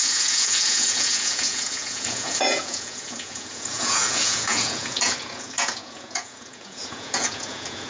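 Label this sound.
kadai sizzle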